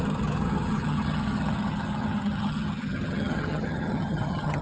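Motor vehicle engine running with a steady low hum that fades away about four seconds in. A few short high chirps come in near the end.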